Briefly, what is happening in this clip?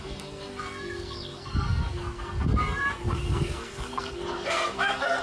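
Free-ranging brown hens clucking and calling.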